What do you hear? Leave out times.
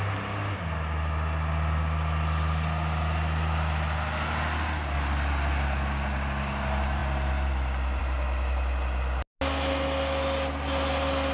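International DT466 six-cylinder turbo diesel of a 1993 International 4700 bucket truck, running as the truck moves, its low note stepping up and down in pitch a few times.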